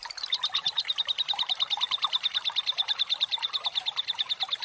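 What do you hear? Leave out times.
Lovebird's long 'ngekek' chatter: a fast, unbroken run of sharp, high 'kek' notes that keeps going, its pitch lifting briefly a few times. Trickling water runs underneath.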